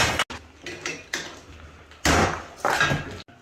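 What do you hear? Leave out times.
Steel frame parts of a metal box spring clattering as they are handled, in three short bursts; the first two cut off abruptly.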